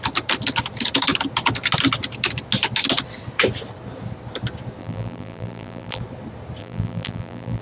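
Typing on a computer keyboard: a quick run of keystrokes for about three seconds, then a handful of single clicks spaced out through the rest.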